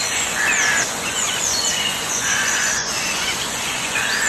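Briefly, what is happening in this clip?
Birds chirping over a steady hiss.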